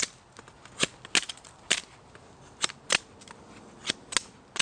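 A machete chopping at a wet deadfall branch in sharp, separate strikes, about two a second and often in pairs, trimming the small shoots off it.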